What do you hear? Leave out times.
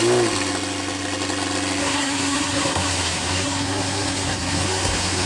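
A McLaren 720S's twin-turbo V8, breathing through a Valvetronic Designs exhaust, cold-started.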